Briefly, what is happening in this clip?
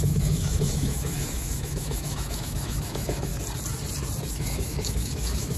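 1200-grit wet sandpaper rubbed back and forth by hand over a plastic car tail-light lens, a steady rubbing hiss.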